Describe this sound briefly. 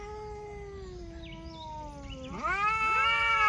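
Domestic cats yowling at each other in a standoff.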